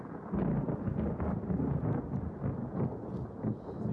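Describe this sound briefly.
Loud thunder.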